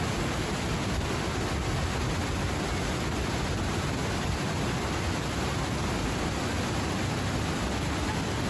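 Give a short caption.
Steady rushing of a wide, multi-tiered waterfall cascading over rock ledges into white-water rapids.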